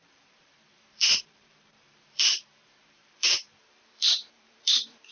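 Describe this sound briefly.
Side cutters snipping.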